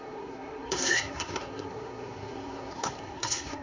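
Metal spatula scraping and knocking in an iron kadhai as boiled potatoes, cauliflower and peas are pushed in from a plate and stirred into the masala, with a scrape about half a second in and two sharp knocks near the end. Under it runs the steady hum of an induction cooktop.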